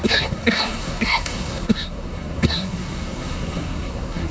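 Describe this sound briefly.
Loaded grain train's covered hopper cars rolling past, a steady rumble and clatter of steel wheels on the rails.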